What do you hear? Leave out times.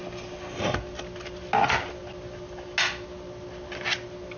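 Plastic retaining clips of a Seagate Expansion external hard drive enclosure clicking and snapping as a credit card is worked along the edge of the case to pry it open.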